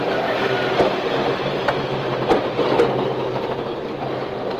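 In-cabin sound of a Subaru Impreza rally car's flat-four engine running hard on a gravel stage. Loud, steady engine and tyre-on-gravel noise, with a few sharp clicks near the middle.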